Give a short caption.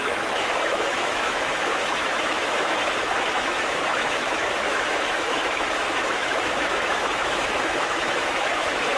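Shallow stream flowing over rocks, a steady even rush of running water with a light babble.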